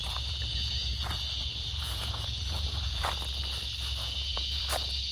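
A steady high insect chorus, with scattered footsteps scuffing through grass and dry leaves, over a low steady rumble.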